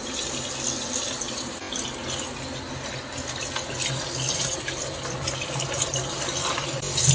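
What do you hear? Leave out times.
Kitchen tap running into a plastic bowl of flat bean pods (papdi) in a steel sink, with hands stirring and rubbing the wet pods. It splashes louder in stretches as the pods are turned.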